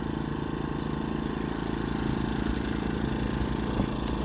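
A small engine running steadily at idle, with an even low pulsing. A single click about four seconds in.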